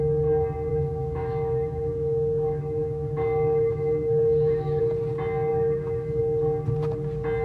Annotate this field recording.
sound of church bell and washing resonated in metal container. Sony MS mic, Dat recorder